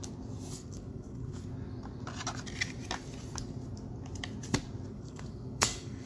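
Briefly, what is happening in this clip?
Small plastic clicks and handling of a trading card being fitted into a magnetic one-touch card holder and the case pressed shut.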